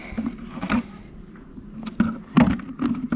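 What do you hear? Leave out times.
Scattered light clinks, taps and rustles of small objects being handled.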